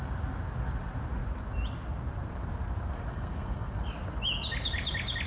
Soundscapes > Nature
Nightingale Singing in a Park, recorded with a phone
forest, spring, Singing, bird, Nightingale, birdsong, nature, vocalize, field-recording